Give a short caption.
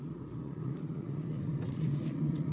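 Loud steady rumble with crackling of a plastic bag around fish as it is handled close to the microphone.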